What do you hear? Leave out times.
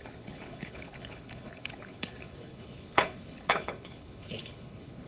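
Plastic toy spoon knocking and scraping in a small glass baby-food jar.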